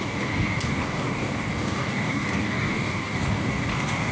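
Steady outdoor noise as a thunderstorm moves in: a low rush of wind, a steady high-pitched tone above it and a few faint ticks. No thunderclap.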